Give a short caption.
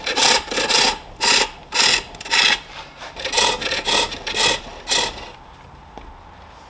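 Hand-forged hook tool cutting a wooden bowl blank on a pole lathe.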